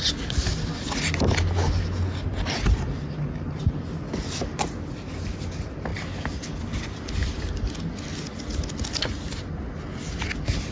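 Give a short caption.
Paper leaflets and instruction cards rustling and shuffling as they are handled, with scattered light taps and knocks.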